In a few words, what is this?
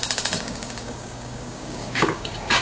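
stove igniter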